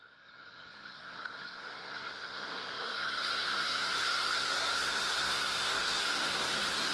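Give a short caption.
Wind rushing over a camera mounted on a Nimbus-2 glider's fuselage during a winch launch.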